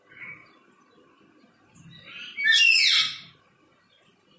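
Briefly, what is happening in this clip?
Black-capped lory calling.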